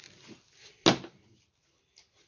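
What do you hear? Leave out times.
Handling noises from a heat gun and its cord: scattered knocks, clicks and rustles as it is moved about and set down on a tabletop.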